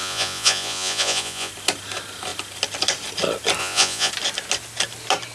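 Small pre-threadlocked screws being turned with a hand screwdriver into a motherboard's metal M.2 heatsink cover: irregular light metallic clicks and ticks, about one or two a second, over a faint steady low hum.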